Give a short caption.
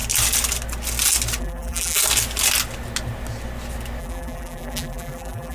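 Foil wrapper of a Panini Prizm basketball card pack crinkling and tearing as the pack is opened and the cards are slid out.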